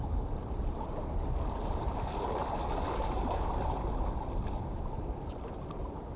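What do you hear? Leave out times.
Waves washing against the rocks of a jetty, a steady noisy wash that swells and eases, with wind rumbling on the microphone.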